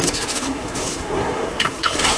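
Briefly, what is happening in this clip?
Oil sizzling on a hot tava as it is brushed over a cooked paratha with a silicone brush.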